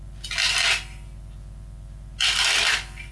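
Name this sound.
playing cards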